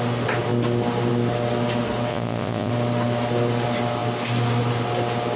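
Steady electrical hum of an induction cooktop running under a lidded pot, with a few faint clicks.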